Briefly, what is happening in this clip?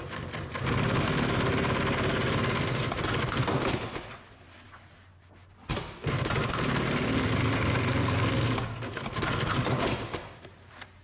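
Computerized twin-needle walking-foot industrial sewing machine stitching through three layers of material.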